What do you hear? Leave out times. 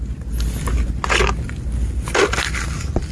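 Footsteps crunching on a beach of broken shells, pebbles and wet sand, in short irregular crunches with a few sharp clicks, over a low steady rumble.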